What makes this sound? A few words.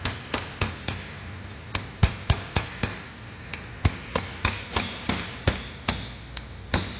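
hammer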